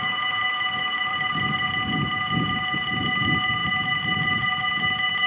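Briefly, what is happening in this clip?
Dutch level-crossing warning bell ringing steadily while the crossing is closed and its red lights flash.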